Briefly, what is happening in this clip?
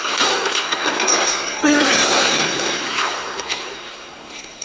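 Corded electric drill working into the floor in short bursts, its motor winding down in falling pitch after being released, with scattered clicks and knocks between the bursts.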